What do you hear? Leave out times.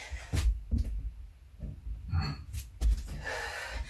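A woman breathing hard while doing burpees.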